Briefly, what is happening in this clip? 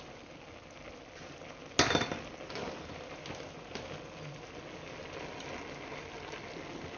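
Steel mesh strainer knocking against the rim of an aluminium cooking pot as cooked basmati rice is tipped out onto the chicken.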